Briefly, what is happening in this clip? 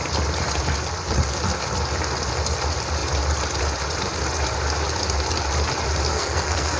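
Soy-sauce chicken sizzling and bubbling in a wok: a dense, steady crackle full of tiny pops, over a low steady hum.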